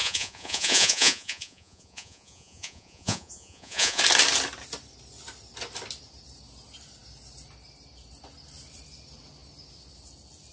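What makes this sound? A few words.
plastic bag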